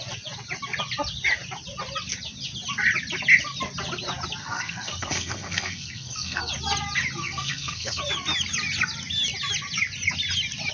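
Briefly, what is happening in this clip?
A flock of Indonesian village chickens (ayam kampung) clucking and calling as they forage and peck. Many short, high calls overlap.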